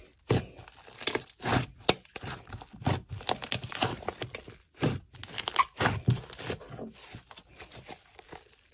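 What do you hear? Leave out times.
Hands kneading, squeezing and folding a thick pink slime, giving a run of irregular sticky crackles and small pops, with a couple of short pauses.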